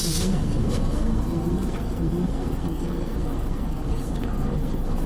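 Interior of a Scania OmniLink city bus: steady low diesel engine and road rumble. A loud compressed-air hiss from the bus's pneumatics cuts off about half a second in, and another starts at the very end.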